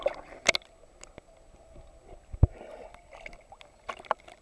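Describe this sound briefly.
Sea water heard through a camera's microphone held underwater: low, muffled water movement with occasional knocks of the camera being handled.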